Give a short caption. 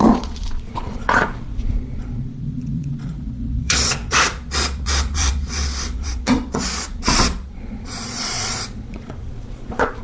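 Aerosol can of plastic conformal-coating spray being sprayed onto a circuit board in a rapid series of short hissing bursts.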